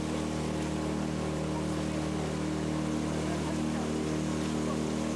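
A boat's engine running steadily at a constant speed, a low even drone with no change in pitch.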